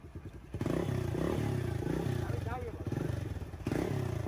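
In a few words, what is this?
motorcycle engine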